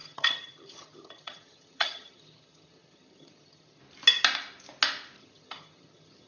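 A utensil clinking against the metal pressure cooker as beef pieces are set on top of the cooked rice: about seven separate sharp clinks with a faint metallic ring, the loudest a little past the middle.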